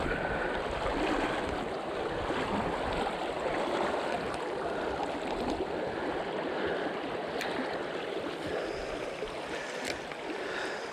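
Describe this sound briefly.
Steady rushing and burbling of water over a shallow, rocky trout-stream riffle.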